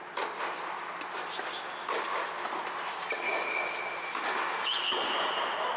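Tennis balls struck by rackets: a handful of sharp hits about a second apart over a steady background hiss, with two brief high-pitched tones in between.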